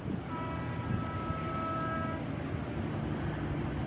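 Streetcar running on its rails nearby: a steady low rumble, with a high-pitched whine of several tones from about half a second in that lasts about two seconds.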